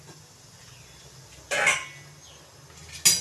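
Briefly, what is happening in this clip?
Metal cookware clattering and clinking.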